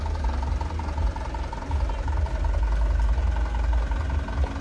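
Truck engine idling with a steady low rumble.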